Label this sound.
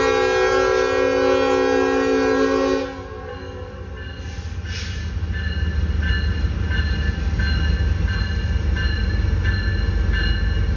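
freight train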